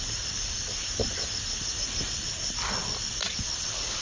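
Steady high-pitched chirring of field insects such as crickets, with one sharp click about three and a half seconds in.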